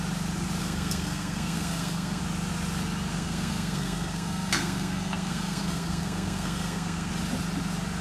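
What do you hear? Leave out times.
Forklift engine idling with a steady low hum, with a few short sharp knocks now and then.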